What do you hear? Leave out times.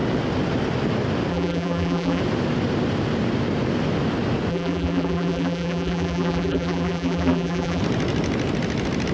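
Aeronca L-16A light plane in flight: its small four-cylinder engine and propeller running steadily, heard under a loud, even rush of wind on an outside-mounted camera.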